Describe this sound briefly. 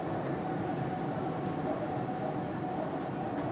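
Stockholm metro train running steadily along the track, an even rumble with a faint steady hum.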